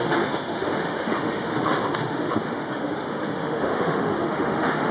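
Hailstorm: hail and heavy rain pelting down in a steady, dense hiss.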